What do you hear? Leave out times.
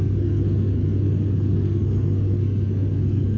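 Steady cabin drone of an ATR turboprop airliner in flight, the low hum of its propellers and engines heard from a window seat.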